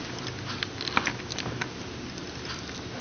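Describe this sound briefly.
Bichon Frise puppy gnawing on a chew toy: irregular crunches and clicks of its teeth.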